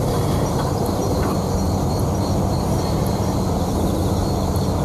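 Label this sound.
kingfisher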